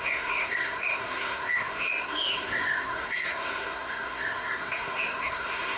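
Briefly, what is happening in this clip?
A glass squeaking as it is rubbed dry with a cotton tea towel.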